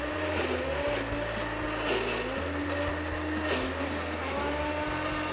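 Electric kitchen mixer grinder running, grinding soaked rice into a thick paste of jackfruit, jaggery and coconut with no water added. The motor's pitch wavers, dipping several times, and falls away near the end.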